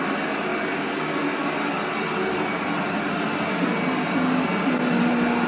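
Eufy robot vacuum cleaner running across a hard floor: a steady whir of its suction motor and brushes, with a faint low hum that shifts slightly in pitch about three and a half seconds in.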